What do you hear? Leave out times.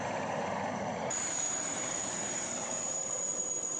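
Military IAR 330 Puma helicopter flying past: a high steady turbine whine over the rushing noise of its rotors and engines.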